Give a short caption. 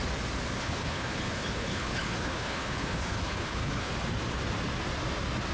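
A steady rushing noise, even and unbroken.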